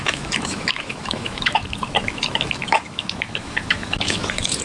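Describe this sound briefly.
A German Shepherd–Australian Kelpie mix dog licking and chewing a piece of raw turkey: wet mouth sounds with many irregular short bites and clicks.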